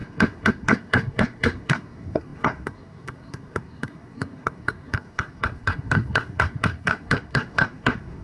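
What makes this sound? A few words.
hammer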